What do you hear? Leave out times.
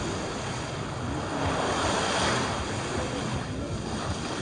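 Small waves washing up onto a sandy beach.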